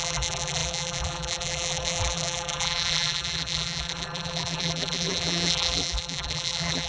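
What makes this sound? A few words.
jet airliner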